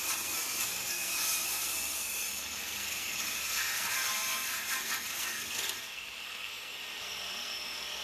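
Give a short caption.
Table saw running with its blade cutting into a teak post that a hand drill turns on a table-saw lathe jig: a steady high whine with scratchy cutting noise.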